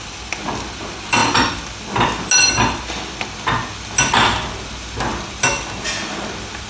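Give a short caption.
Shrimp sizzling in a closed electric contact grill: a steady low hiss broken by irregular sharp pops and crackles.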